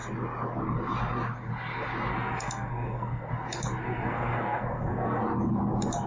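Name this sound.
computer mouse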